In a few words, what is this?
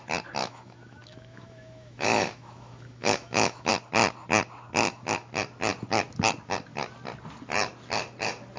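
squeeze toy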